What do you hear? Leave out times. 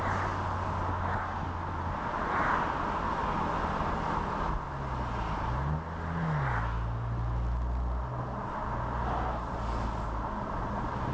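BMW M5 E61's 5.0-litre V10 exhaust through its standard rear silencers, heard close behind the car while driving.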